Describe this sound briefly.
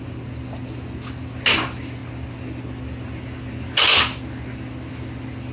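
A steady low hum, like a fan.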